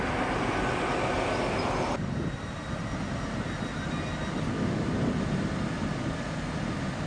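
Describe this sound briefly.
GWR Class 165 Turbo diesel multiple units at a station platform.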